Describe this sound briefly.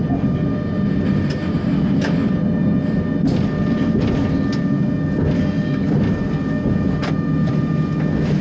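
Tram running along street track: a steady low rumble of the wheels on the rails, broken by sharp clicks as the wheels cross joints and points.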